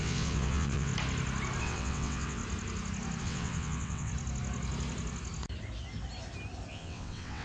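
Outdoor background noise with a steady low rumble that changes abruptly about five and a half seconds in to quieter ambience, where birds chirp a few times.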